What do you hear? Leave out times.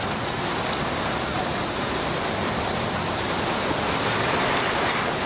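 Hurricane winds with driving rain: a loud, steady rush that swells in gusts.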